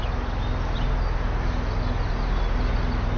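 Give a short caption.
Steady low outdoor background rumble, with a few brief, faint bird chirps.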